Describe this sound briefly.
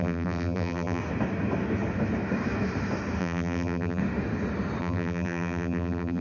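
Freight train rolling past: steel wheels clacking over the rails above a steady low rumble and hum.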